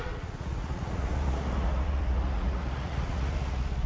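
Wind rushing over the microphone of a moving KTM motorcycle, with the bike's engine and road noise underneath; the low rumble swells about two seconds in.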